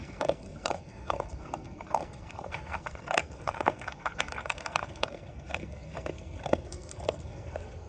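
A dog eating from a plastic bowl: irregular short chewing and clicking sounds, a few each second.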